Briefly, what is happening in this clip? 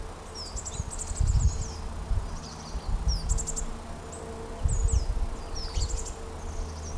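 Small woodland birds calling and singing, with many short high chirps scattered throughout. Underneath is a faint low hum that comes and goes, and a few brief low thumps.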